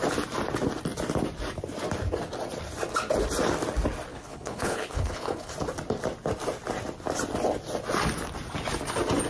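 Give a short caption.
Nylon and cotton fabric rustling and crinkling in irregular handling noises as a zippered bag is pulled right side out through the opening in its lining.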